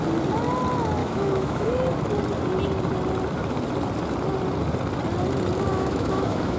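Steady low rumbling noise with faint distant voices.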